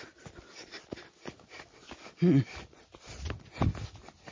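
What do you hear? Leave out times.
Footsteps scuffing and crunching on loose sand while climbing a sandy trail.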